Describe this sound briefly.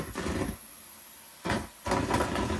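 Numatic Hetty tub vacuum cleaner running steadily while its metal wand sucks up deflated latex balloons from a carpet. There are many short, loud bursts, one after another, as balloons are pulled into the wand and hose, with a couple of brief pauses.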